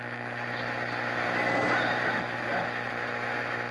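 Grundig Satellit 750 shortwave receiver tuned to a weak signal on 7780 kHz: steady static hiss and a low hum, with a faint voice barely showing through the noise, a little stronger about two seconds in.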